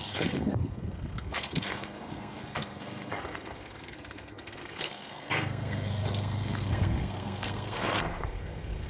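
BMX bikes rolling over a packed-dirt and gravel track: tyre noise on the loose surface with scattered sharp clicks and knocks from the bikes.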